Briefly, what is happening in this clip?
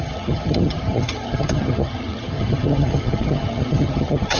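A deck of tarot cards being shuffled and handled over a wooden table: a fast, irregular patter of soft card slaps and flicks.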